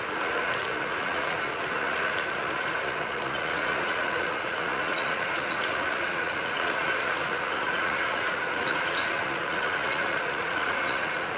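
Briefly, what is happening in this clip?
Small metal lathe running steadily, its chuck spinning while a cut is fed by hand. Even mechanical noise with a few faint ticks.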